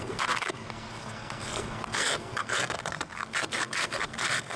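Plastic ice scraper scraping frost off a car's side window glass in short repeated strokes, about two a second, over the steady low hum of the 1949 Frazer's engine idling to warm up.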